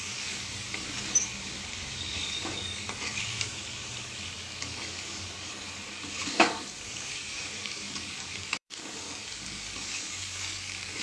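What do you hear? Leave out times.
Potato and soya-chunk curry sizzling in a pan while a spoon stirs it, with occasional knocks of the spoon against the pan.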